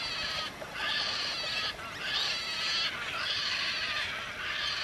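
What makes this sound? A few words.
birds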